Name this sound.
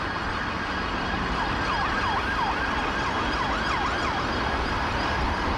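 ambulance siren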